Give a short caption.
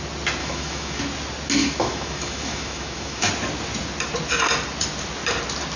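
Irregular sharp plastic clicks and taps as a T-Rex 250 helicopter's landing skid is worked onto the side tabs of its frame.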